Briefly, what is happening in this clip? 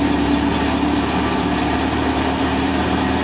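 Miniature model thresher running, driven by a toy tractor's small motor through a drive shaft.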